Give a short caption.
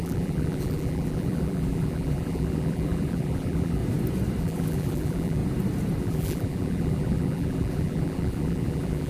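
Steady low rumble of an Airbus A380-800's engines and airflow heard inside the passenger cabin during the climb after takeoff.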